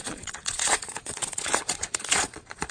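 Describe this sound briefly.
Wrapper of a Topps Gypsy Queen baseball card pack being torn open and crinkled in the hands, in irregular crackling bursts.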